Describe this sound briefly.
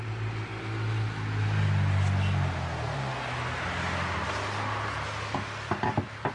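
A motor vehicle passes by.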